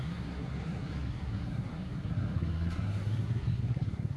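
A motorcycle engine running close by, a steady pulsing hum that swells a little past three seconds in and then eases off, with one light knock about three seconds in.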